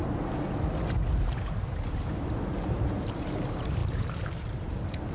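A motorboat running over water: a steady low rumble with splashing, starting abruptly.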